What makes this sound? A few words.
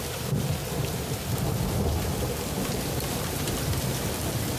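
thunderstorm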